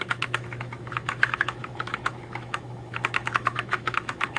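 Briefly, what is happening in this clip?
Typing on a computer keyboard.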